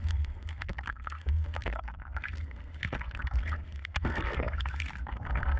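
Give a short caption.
Strong gusty wind buffeting the action camera's microphone with a constant heavy rumble, over water sloshing and splashing around the windsurf board and rig.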